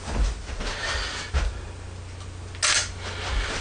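Canon DSLR shutter firing once, a sharp click about three seconds in. Before it come a couple of soft low thumps, over a low steady hum.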